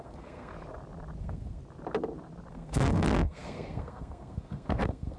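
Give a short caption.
Wind buffeting the microphone in a steady low rumble.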